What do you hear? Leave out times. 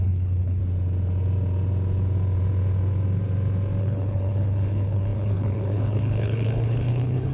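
Motorcycle engine running at a steady cruise under a constant rush of wind noise, heard from a camera on the moving bike.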